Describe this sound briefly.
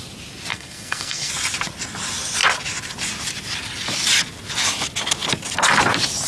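Paperback book being handled and opened, its pages turned.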